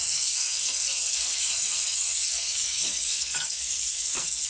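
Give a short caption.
Chopped chili frying in hot oil in a metal wok, a steady sizzling hiss, with chopsticks clicking against the wok now and then.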